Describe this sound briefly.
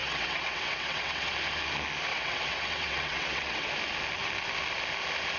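Radio-controlled helicopter's motor, drivetrain and rotors running steadily in flight, heard from a camera mounted on the helicopter itself: a constant mechanical whine over a steady rush, with an uneven low rumble.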